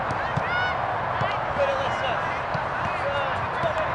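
Birds calling with many short honking calls, each rising and falling in pitch, over a steady outdoor background.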